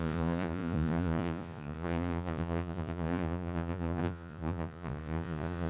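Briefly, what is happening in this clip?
Wind buffeting hard on the microphone of a vehicle moving fast along a road, over a steady rumble of engine and tyre noise.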